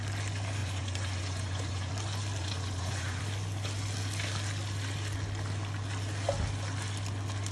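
Chicken pieces sizzling steadily in hot oil while being stirred, as they are browned (bhuna) with ginger-garlic paste and whole spices. A steady low hum runs underneath, and there is one light knock about two-thirds of the way through.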